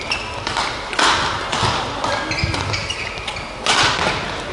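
Badminton rally: two sharp racket hits on the shuttlecock, about a second in and nearly three seconds later, with lighter knocks and short high squeaks of players' shoes on the court mat between them.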